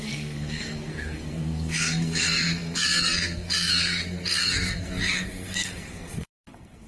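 A bird, most like a crow, cawing in quick runs of short harsh calls, two or three a second, over a low steady hum. The sound cuts off suddenly about six and a half seconds in, leaving a quieter background with a few faint clicks.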